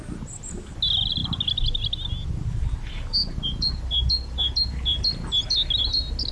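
A small songbird singing: a rapid trill about half a second in, then a quick run of short notes alternating between two pitches, then another trill near the end.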